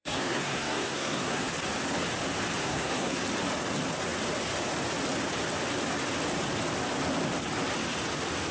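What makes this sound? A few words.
rain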